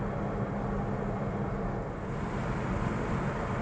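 Steady road and engine noise inside a moving car's cabin, with a low hum that drops away a little past one and a half seconds in.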